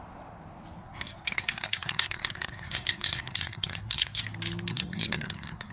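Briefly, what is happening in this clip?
Aerosol can of vinyl dye being shaken.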